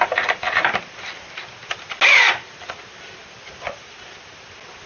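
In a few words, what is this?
belt sander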